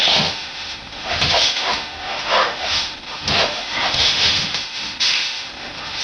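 A dog barking and whimpering in short, separate calls, roughly one a second, while it leaps about excitedly.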